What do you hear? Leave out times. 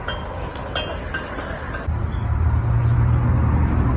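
A few faint, light clinks and taps, like small dishes or utensils knocking together.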